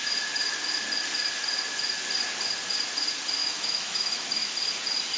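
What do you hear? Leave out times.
Rainforest insect chorus: a steady, rapidly pulsing high-pitched trill like crickets, with a lower insect drone that fades in and out over a soft hiss.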